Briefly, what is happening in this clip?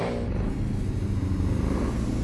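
KTM Super Duke's V-twin engine revving hard under throttle.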